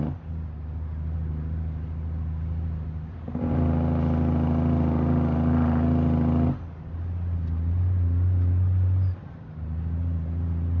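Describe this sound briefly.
Heavy truck's diesel engine running steadily under way, heard from inside the cab.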